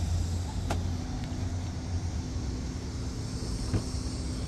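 Steady low outdoor rumble with a faint steady hum, and one sharp click about four seconds in as the Jaguar I-Pace's rear door handle is pulled to open the door.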